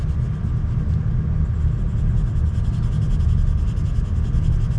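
Coloured pencil scratching on paper in quick back-and-forth shading strokes, pressed down hard to lay in solid colour, over a steady low rumble.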